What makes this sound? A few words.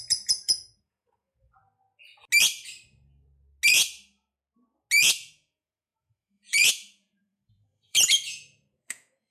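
lovebird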